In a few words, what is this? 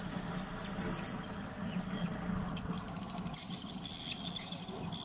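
insects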